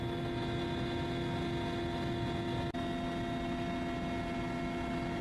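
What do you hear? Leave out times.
Mi-171 helicopter's twin turboshaft engines and rotor running steadily.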